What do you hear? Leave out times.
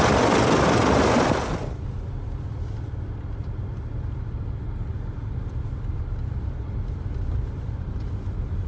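Light aircraft piston engine and propeller running.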